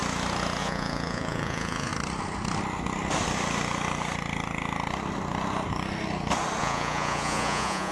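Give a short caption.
Simpson MSH3125 gas pressure washer running steadily: the low drone of its engine under the hiss of the high-pressure water jet.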